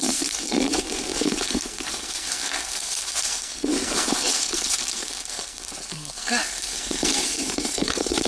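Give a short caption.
Dry fallen leaves rustling and crackling as they are trodden on and pushed aside by hand to uncover and pick a porcini mushroom, with a single sharp knock.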